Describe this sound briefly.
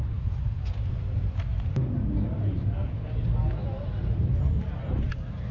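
Outdoor ambience: a steady low rumble with faint voices of people talking in the background now and then.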